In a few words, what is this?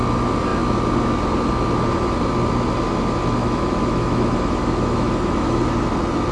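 heat pump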